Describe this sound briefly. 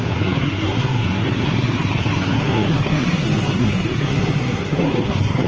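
Small motorcycle engine running steadily as it rides along a road, with road and wind noise.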